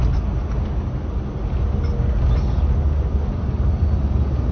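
Cockpit of an Airbus airliner just after touchdown: a steady low rumble from the wheels and engines on the landing roll, with a few light rattles.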